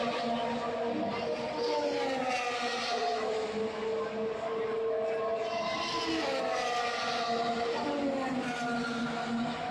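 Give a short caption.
Formula 1 cars' turbo V6 engines passing at speed along the main straight one after another, each high engine note falling in pitch as the car goes by.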